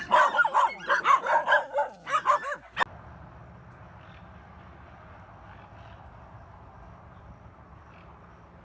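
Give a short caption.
Several dogs barking excitedly at a snake on the ground.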